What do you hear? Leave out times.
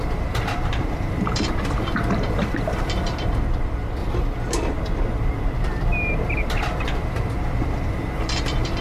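Steady low rumble.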